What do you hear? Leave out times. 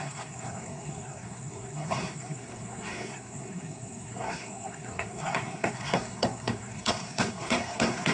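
Two swells of water splashing.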